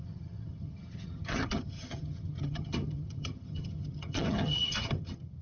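Wind buffeting the microphone as a steady low rumble, with scattered clicks and knocks as old body trim is pulled and pried off a 1977 Camaro, and a louder rattle about four seconds in.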